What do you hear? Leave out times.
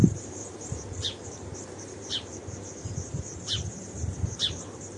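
Crickets trilling steadily.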